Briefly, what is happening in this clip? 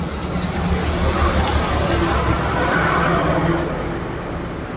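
Steady low hum of an electric potter's wheel spinning.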